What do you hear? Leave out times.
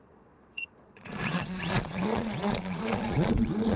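A crashed FPV quadcopter lying upside down.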